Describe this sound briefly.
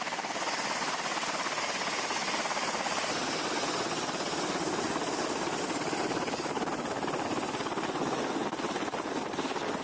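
MH-60 Seahawk helicopter running on a flight deck, its rotors turning.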